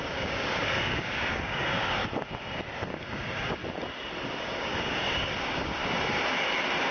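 Boeing 777-200ER's twin turbofan jet engines running at taxi power: a steady rushing noise with a faint high whine. It grows louder over most of the stretch, then drops off suddenly near the end.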